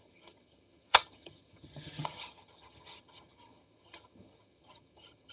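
Hands handling objects on a desk during an unboxing: a sharp click about a second in, then a second or so of rustling and scraping, with scattered lighter clicks and taps.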